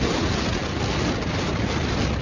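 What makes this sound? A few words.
wind noise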